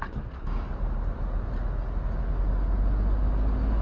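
Diesel engine of a fire engine idling, a low steady rumble that grows louder about three seconds in, with a few light clicks at the start.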